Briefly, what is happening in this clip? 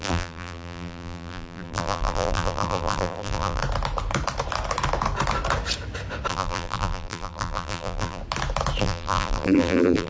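Rapid typing on a computer keyboard: a single click.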